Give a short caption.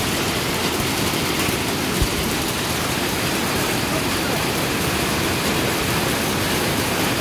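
Hail and heavy rain falling steadily on sheet-metal roofs and foliage: a dense, even patter of many small hard ticks over the hiss of the downpour.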